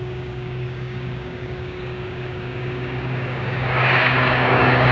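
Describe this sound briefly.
De Havilland Canada Dash 8 Q400 turboprop at takeoff power, its two Pratt & Whitney PW150A engines and propellers running.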